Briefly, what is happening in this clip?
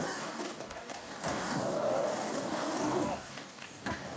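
Skateboard wheels rolling over rough concrete.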